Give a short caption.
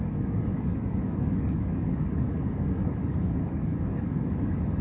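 Cabin noise of an Airbus A320-family jet landing: a steady roar of engines and rushing air.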